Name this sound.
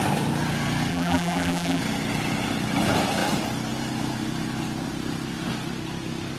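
vehicle engine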